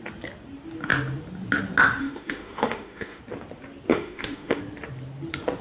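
Close-up eating sounds: a person biting and chewing a small piece of food, with irregular sharp clicks and smacks, the loudest about two seconds in.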